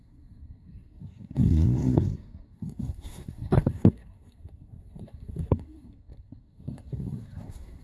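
Bulldog puppy growling and grunting, loudest in a burst about one and a half seconds in, with softer grunts near the end. A few sharp knocks come around the middle.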